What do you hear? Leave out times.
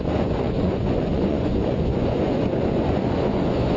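2004 Mini Cooper S with its supercharged 1.6-litre four-cylinder engine, driven at speed: a steady, loud mix of engine and wind rush on the microphone, with no distinct separate events.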